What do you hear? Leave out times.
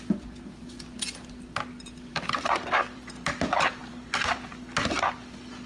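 Salad utensils knocking and scraping in a plastic bowl as a salad is tossed.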